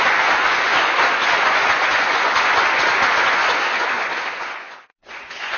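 Applause: steady clapping from a crowd that fades out about four and a half seconds in, stops for a moment, then starts again.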